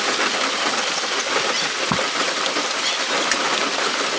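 Light rain pattering steadily on water and mud, with two short sharp ticks, one about one and a half seconds in and another over a second later.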